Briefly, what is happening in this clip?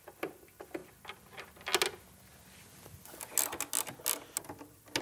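Small hand ratchet with a T25 Torx bit clicking in several short runs as the fairing's lower screws are backed out.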